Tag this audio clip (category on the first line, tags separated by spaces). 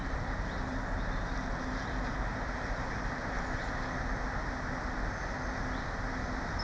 Soundscapes > Nature
sound-installation Dendrophone modified-soundscape field-recording soundscape natural-soundscape phenological-recording nature alice-holt-forest weather-data